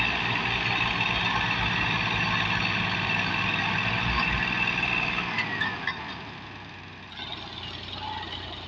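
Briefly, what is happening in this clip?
Diesel farm tractor engines working hard under load, hauling a heavily loaded sugarcane trolley, with a fast, steady firing beat.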